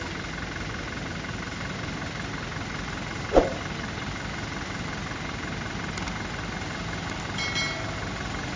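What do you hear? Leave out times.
Light diesel dump truck engines running as the trucks climb the dirt road, the sound growing louder as one draws near and passes.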